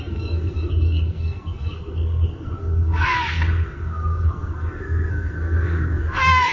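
A crow calls twice, about three seconds apart, each call falling in pitch, over faint repeated chirping of small birds.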